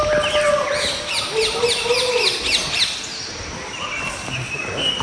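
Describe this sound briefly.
Forest birds calling.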